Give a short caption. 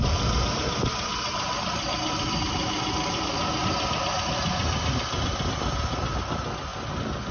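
Rover Mini MPi's 1275cc A-series engine idling steadily, heard from over the open engine bay.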